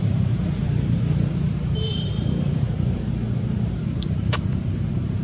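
Steady low rumble. About halfway through comes a short high chirp, and near the end a sharp click.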